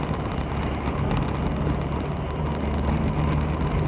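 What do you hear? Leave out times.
The engine of a moving vehicle running steadily under wind and road noise.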